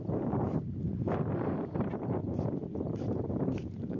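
Wind buffeting a phone's microphone in irregular gusts, a loud low rumbling rush with sudden surges.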